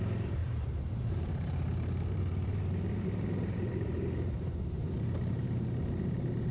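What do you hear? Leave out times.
2016 Harley-Davidson Softail Slim's V-twin engine running under way, its note rising and falling with the throttle as the bike rides and picks up speed.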